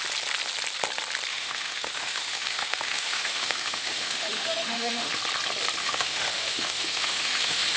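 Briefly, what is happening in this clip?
Chicken pieces, simmered in spice broth and drained beforehand so the frying spatters less, deep-frying in hot oil in a wok: a steady sizzle thick with fine crackling.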